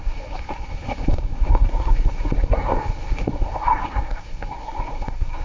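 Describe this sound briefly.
Muffled underwater ambience recorded with the camera submerged: a steady low rumble of moving water with irregular gurgles and a few faint clicks.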